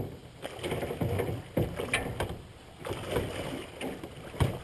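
Hooked muskie splashing and thrashing in the water at the side of an aluminum boat as it is landed, with several sharp knocks, the loudest near the end.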